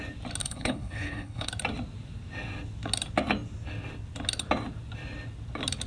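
Socket ratchet wrench on the flywheel nut of a Honda GVC140 mower engine, clicking in short bursts about once a second as it is swung back and forth, turning the stiff, formerly seized engine over by hand.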